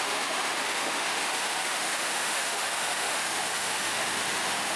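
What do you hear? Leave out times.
Torrential thunderstorm rain pouring down in a loud, steady hiss.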